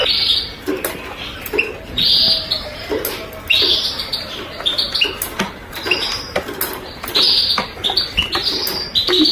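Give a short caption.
Caged goldfinches and canaries chirping and twittering: short high chirps repeat throughout.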